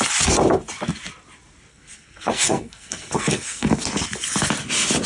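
Sheets of scrapbook paper rustling and sliding against each other as they are handled and spread out, with a short lull about one and a half seconds in before the rustling picks up again.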